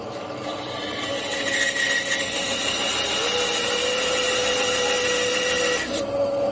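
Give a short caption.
Benchtop band saw running and cutting through birch plywood: a steady motor hum under the rasp of the blade in the wood. It gets louder while the blade is biting in.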